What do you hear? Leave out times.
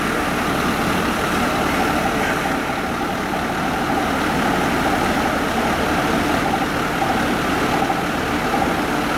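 Heavy-haul Mercedes-Benz tractor unit's diesel engine running at low speed as the truck creeps past pulling a heavy load of large tank sections.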